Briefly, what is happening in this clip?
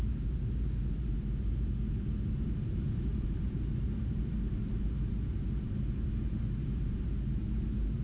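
Boeing 737-900ER cabin noise on final approach: its CFM56-7B engines and the rushing air make a steady low rumble with a steady hum under it.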